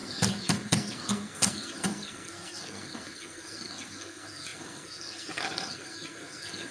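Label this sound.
hand milking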